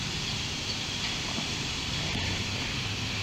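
Steady outdoor background noise with a low, even hum, and a few faint scrapes of gloved fingers working loose soil.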